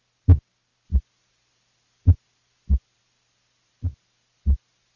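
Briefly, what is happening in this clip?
Heart sounds recorded at the cardiac apex.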